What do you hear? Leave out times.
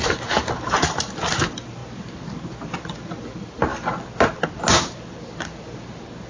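Toy packaging being opened by hand: cardboard and plastic rustling, crinkling and tearing, with a few sharp snaps spread through it.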